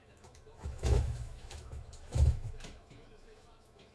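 Two dull thumps with a short scrape, about a second and a half apart, as a cardboard shipping box is handled.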